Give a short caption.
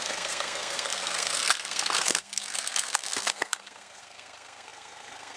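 Car engine running as a tyre creeps over and crushes small toys, with several sharp cracks and crunches of breaking plastic.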